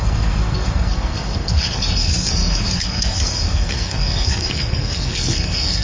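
Open-air ambience: a steady low rumble with small high chirps and ticks that set in about two seconds in, two sharper clicks about three seconds in.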